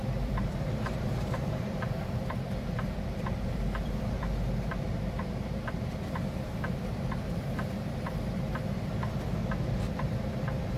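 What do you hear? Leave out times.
Vehicle engine running, heard from inside the cab.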